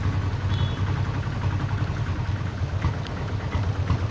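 A motor vehicle's engine idling close by, a steady low throb, over the steady hiss of heavy rain.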